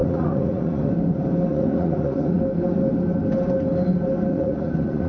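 Matterhorn Gotthard Bahn electric train rolling slowly through station tracks, heard from inside the driver's cab: a steady running rumble with a held tone over it. A couple of sharp clicks come from the wheels over the points about three and a half seconds in.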